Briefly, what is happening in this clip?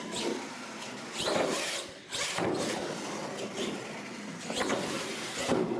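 R/C monster truck driving hard on a concrete floor: its motor and drivetrain rise and fall in surges with the throttle, with tyres scrubbing and a few sharp knocks as it hits and lands off ramps.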